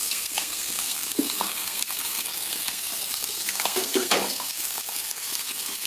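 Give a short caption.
Spice-coated fish pieces sizzling in shallow oil on a flat iron griddle, a steady frying hiss. A steel spatula scrapes and knocks against the griddle a few times as the pieces are pressed and turned.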